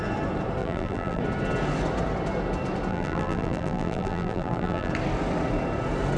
Police alarm, a motorbike, people passing by, bells ringing, and other common sounds of the square Piazza del Duomo.